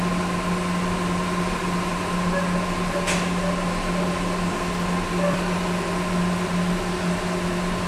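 Steady mechanical hum with a faint higher tone above it, and a single faint click about three seconds in.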